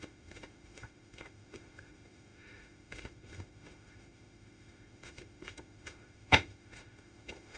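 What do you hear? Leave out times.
A deck of Angel Oracle cards being shuffled by hand: a run of soft card flicks and taps.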